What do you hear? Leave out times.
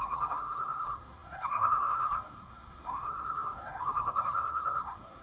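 Bird calls: a rapid, wavering call in three phrases, with a steady held whistle-like note beneath.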